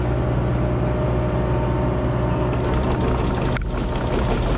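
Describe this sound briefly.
Kubota KX057-4 mini excavator's diesel engine running steadily at working revs while the boom and bucket move, heard close up from the cab.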